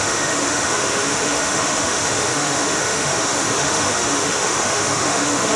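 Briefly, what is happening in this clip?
Steady rushing air noise of an electric blower running at a constant level, with no change in pitch.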